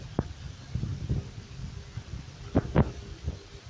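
Plastic DVD cases being handled and set down: a few sharp knocks, the loudest right at the start and about three seconds in, over low rustling handling noise and a faint steady hum.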